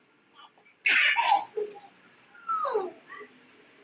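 Short vocal sounds from a person: a sudden loud burst about half a second in, then a shorter call that falls in pitch near the end.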